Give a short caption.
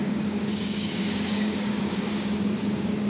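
A steady low mechanical hum.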